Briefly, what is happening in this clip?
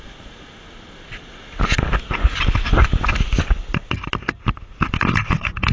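Handling noise from a camera mounted on the nose of a foam surfboard as hands adjust it.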